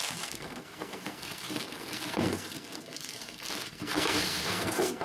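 Cardboard box flaps and plastic packaging being handled: continuous rustling and crinkling, with a single dull knock about halfway through and louder rustles near the end.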